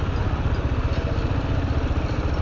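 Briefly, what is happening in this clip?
Motorcycle engine running at low revs with a steady, even putter as the bike rolls slowly along.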